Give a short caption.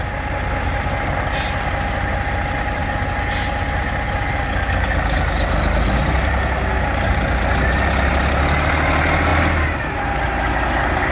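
Diesel engine of a 1989 White (Autocar) tank truck running.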